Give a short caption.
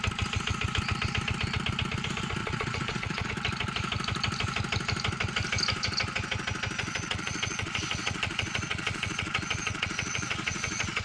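Yanmar S65 single-cylinder diesel engine catching as it is started.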